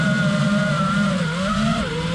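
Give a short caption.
FPV freestyle quadcopter's electric motors whining, the pitch rising and falling with every throttle change.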